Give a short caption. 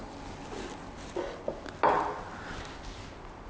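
Self-aligning linear bearings set down on a wooden workbench.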